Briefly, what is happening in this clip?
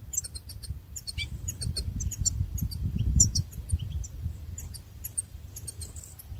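European goldfinches twittering: faint, quick runs of high, thin chirps that come in bursts.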